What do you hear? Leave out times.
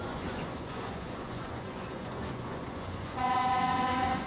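A train running steadily.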